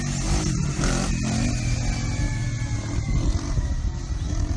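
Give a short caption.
Motorcycle engines.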